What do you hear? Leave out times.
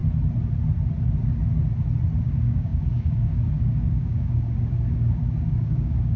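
A steady low rumble, even throughout with no distinct events.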